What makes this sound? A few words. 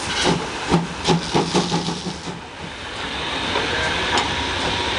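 steam locomotive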